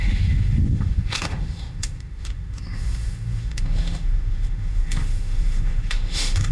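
Handling sounds of an opened smartphone and its detached back cover: scattered sharp clicks and taps as the phone is moved about and laid on the desk, over a steady low rumble.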